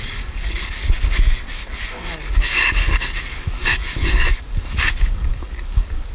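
Body-worn camera picking up its wearer walking: low footstep thumps at an uneven pace and short rustling hisses of clothing or breath against the mic.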